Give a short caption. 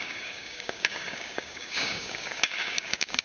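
Firework fountains spraying sparks.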